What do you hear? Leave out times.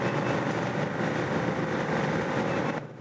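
Steady mechanical running noise with a constant hum.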